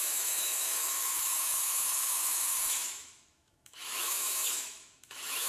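Makita DUC252 36-volt cordless chainsaw running with no load, its motor and chain spinning at a steady high speed. It spins down about two and a half seconds in, runs again briefly about a second later, spins down again, then starts once more about five seconds in.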